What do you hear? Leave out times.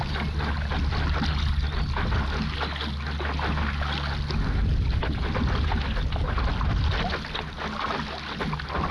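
Water splashing and lapping around a stand-up paddleboard as it moves along, with small splashes throughout.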